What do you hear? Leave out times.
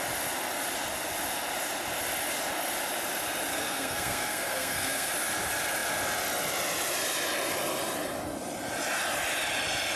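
Large-scale radio-controlled MD 500E model helicopter in flight.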